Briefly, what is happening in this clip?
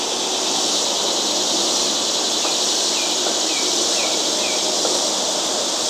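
Outdoor ambience: a steady chorus of insects.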